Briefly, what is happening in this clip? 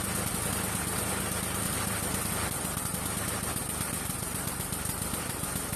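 Small Briggs & Stratton lawn-tractor engine being pull-started.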